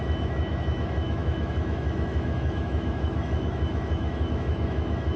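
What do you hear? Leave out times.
WDP4B diesel-electric locomotive's EMD 16-cylinder two-stroke engine running steadily while the locomotive stands still, a loud low pulsing under a steady high whine.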